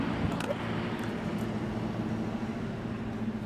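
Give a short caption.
A car driving, heard from inside the cabin: a steady low engine hum under tyre and road noise.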